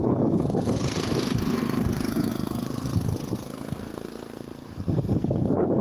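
A motor vehicle's engine running close by as it passes, a steady hum that fades away over the next few seconds. Wind buffets the microphone at the start and again near the end.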